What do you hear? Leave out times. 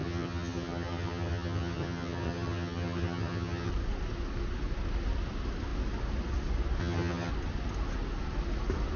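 City street traffic noise: a steady low rumble of vehicles and engines, with a faint steady hum.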